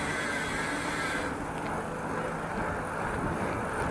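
Wind rushing over the microphone of a camera carried on a moving bicycle, a steady rumble and hiss; the high hiss dulls about one and a half seconds in.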